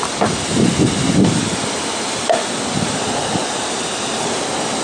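A few light knocks and clicks from handling the thermostat and its housing, with one sharp click about two and a half seconds in, over a steady hiss.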